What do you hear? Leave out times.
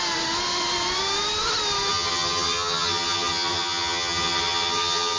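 GEPRC Cinelog35 cinewhoop's brushless motors and ducted propellers whining at a steady cruising throttle, heard close up from the onboard camera.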